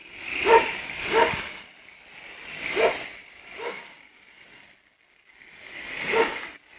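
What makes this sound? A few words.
dog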